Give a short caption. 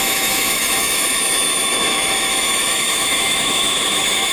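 Wind chimes ringing densely and without pause: many overlapping, sustained metallic tones at many pitches over a steady hiss.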